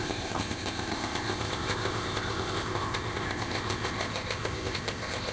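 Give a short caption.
Gas chainsaw with a long bar cutting into a large tree trunk, running steadily for most of the time.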